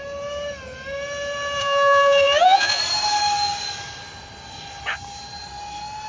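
Twin electric ducted fans of a Freewing SU-35S RC jet whining. About two and a half seconds in, the throttle is pushed up: the whine steps sharply higher with a rush of air, then holds steady.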